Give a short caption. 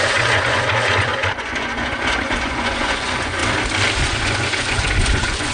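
Concrete mixer running, a steady mechanical churn.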